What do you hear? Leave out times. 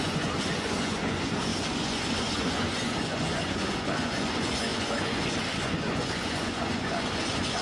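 A freight train's wagons, a mix of flat wagons and open box wagons, rolling past, with the wheels making a steady, continuous rumble on the rails.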